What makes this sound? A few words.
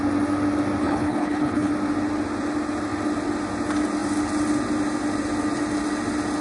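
thermoacoustic engine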